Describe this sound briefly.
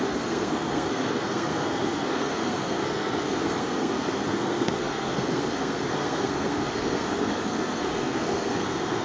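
Waterfall in a gorge rushing close by, a loud even roar.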